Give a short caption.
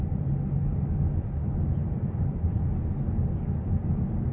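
Steady low rumble of road and tyre noise from a car driving along a city street.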